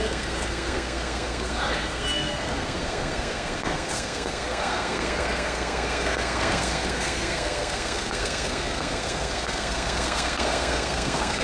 Sound effects > Human sounds and actions
20250326 MercatSantAndreu4 Humans Commerce Traffic Complex
Commerce, Complex, Humans, Traffic